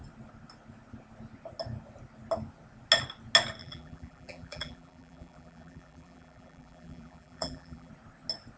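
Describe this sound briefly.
Metal fork clinking against a ceramic bowl while eating, about a dozen short, irregular clinks.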